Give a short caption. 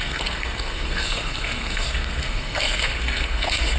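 Lake water lapping and splashing at a camera held at the surface beside a swimming dog.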